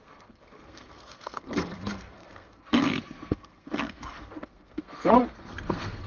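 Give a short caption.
A firefighter's breathing-apparatus face mask and its head-harness straps rustle and scrape in short bursts as the mask is pulled on and the straps tightened.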